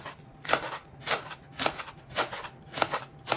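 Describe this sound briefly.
Kitchen knife slicing cabbage into thin shreds on a metal cutting board.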